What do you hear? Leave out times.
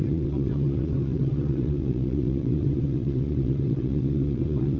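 Airliner cabin noise in flight: a steady, loud drone of jet engines and airflow heard from inside the passenger cabin, with no change in level.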